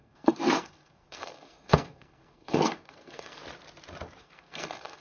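Packaging being handled and torn open: a string of separate rustles and rips, with sharp knocks at the start and about two seconds in.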